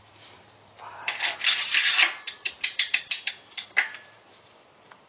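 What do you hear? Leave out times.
Metal engine parts clinking and rattling as they are handled on a bare engine block.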